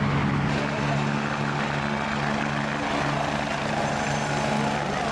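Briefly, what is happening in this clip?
Helicopter lifting off and climbing away over the trees, its rotor and turbine giving a loud, steady drone.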